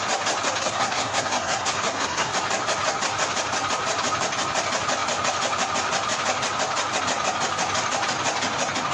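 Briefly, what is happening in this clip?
Electric chaff cutter running steadily while green fodder is fed through and chopped by its flywheel blades, a loud machine noise with a fast, even rhythm.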